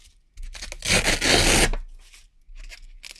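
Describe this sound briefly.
Velcro hook-and-loop circles being peeled off a Velcro board one after another, each peel a crisp rasping tear.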